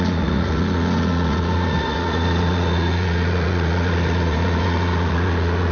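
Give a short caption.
Small engine of a stand-on turf machine running steadily as it is driven, a constant low hum with a slight shift in tone a couple of times.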